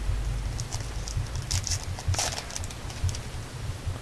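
Baseball trading cards being handled and slid against one another, a run of soft clicks and rustles from about a second in until near the end.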